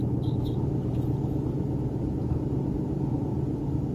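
Steady low background hum, with a few faint soft ticks from the knife being handled.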